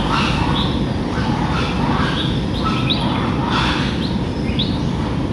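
Short high-pitched animal chirps, some sliding in pitch, repeating irregularly about once or twice a second over a steady low background rumble.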